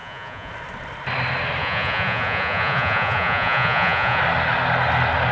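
ATR 72-600 turboprop engines and propellers running with a steady, low drone and a broad rushing noise over it. About half a second in, the sound jumps suddenly louder, then keeps slowly building.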